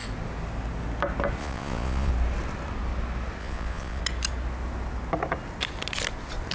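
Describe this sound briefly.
Metal spoon tapping, clinking and scraping against a stainless steel mixing bowl while dry flour, salt, sugar and yeast are added and stirred together, giving many irregular sharp clicks.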